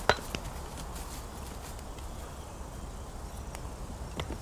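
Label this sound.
outdoor ambience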